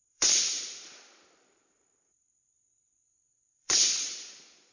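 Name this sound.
rifle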